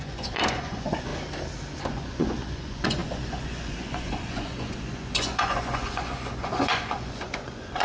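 Irregular knocks and clunks of feet and hands on ladder rungs as someone climbs down a ladder, about ten separate knocks spread unevenly over several seconds.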